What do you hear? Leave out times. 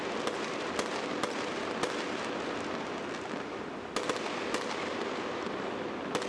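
Fireworks going off in a continuous barrage: a dense, unbroken crackle with frequent sharp bangs scattered throughout.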